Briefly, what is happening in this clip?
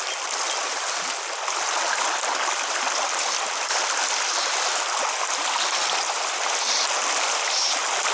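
Fast river current running over rocks: a steady rushing wash of water.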